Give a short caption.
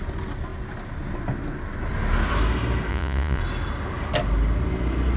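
Car interior noise while driving: a steady low engine and road rumble, with a few sharp clicks or knocks.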